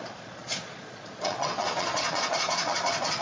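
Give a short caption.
Scratch card coating being scraped off with quick, rapid strokes.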